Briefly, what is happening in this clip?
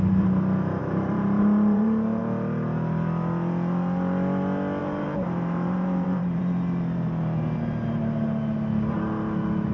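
Race car engine heard from inside the cockpit at speed, its note climbing again and again as the car accelerates.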